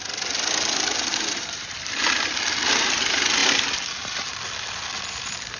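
Hand-cranked chest-mounted broadcast spreader spinning and flinging seed, a rapid steady whirring rattle that is louder in two stretches and eases over the last couple of seconds.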